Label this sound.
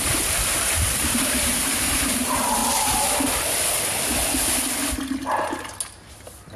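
hose spray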